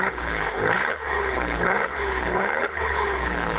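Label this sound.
car exhaust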